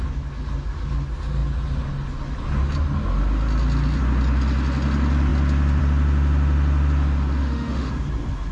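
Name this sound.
boat engine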